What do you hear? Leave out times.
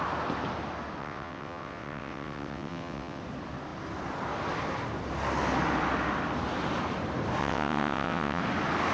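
Cars passing on a road, each a broad rushing swell of tyre noise that rises and fades, with wind on the microphone. Several pass.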